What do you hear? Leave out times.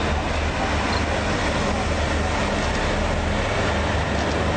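SNCF electric locomotive hauling Corail passenger coaches rolling past on the platform track: a steady low rumble of wheels on rails with a constant hum from the locomotive.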